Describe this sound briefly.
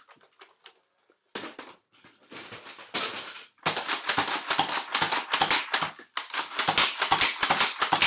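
Nerf foam-dart blasters being primed and fired over and over.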